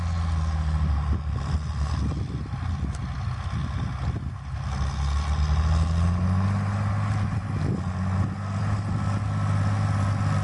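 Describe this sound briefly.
John Deere 8320 tractor's six-cylinder diesel engine working under load while pulling a disc harrow through stubble, growing louder as it approaches, with a thin steady whine above the engine note.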